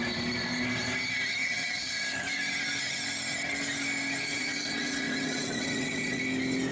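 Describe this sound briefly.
Ford AU Falcon doing a burnout: the engine is held high in the revs while the rear tyres spin and squeal.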